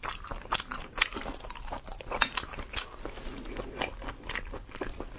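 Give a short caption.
Close-miked eating sounds: dense crunching, biting and chewing with many sharp clicks, as spicy braised sea snails are pulled from their shells by hand and eaten.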